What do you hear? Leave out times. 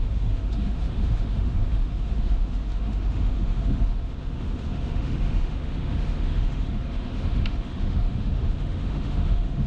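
Road noise of a moving car heard from inside the cabin through a dash-mounted GoPro: a steady low rumble of tyres and engine, with a faint steady whine.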